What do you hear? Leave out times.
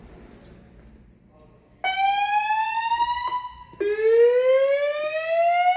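Fire alarm speaker-strobes on a Notifier NFS2-3030 voice evacuation system sounding the slow whoop evacuation tone.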